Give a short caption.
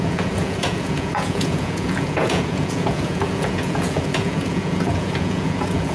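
A wooden spoon stirs chicken pieces through thick masala in a large aluminium pot, with scattered light knocks and scrapes of the spoon on the pot over the masala frying underneath.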